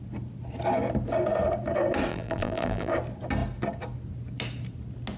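A mini RC car and its clear plastic case being handled on a wooden tabletop: soft rubbing and scraping, then four sharp plastic clicks, the clearest about three and a half and just under four and a half seconds in.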